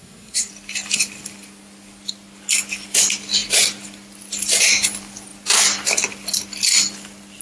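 Small hand tools working on a Samsung Galaxy S9 smartphone during a battery replacement: a dozen or so short, faint scraping and clicking strokes, over a steady low electrical hum.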